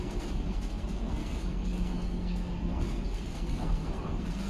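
Cabin noise of a moving city bus: a steady low drone from the engine and drivetrain with a humming tone that shifts slightly in pitch, and loose interior fittings rattling and clicking over it.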